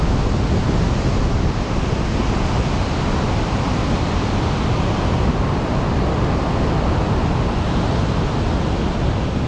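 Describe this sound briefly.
Air rushing over a helmet-mounted camera's microphone during wingsuit flight.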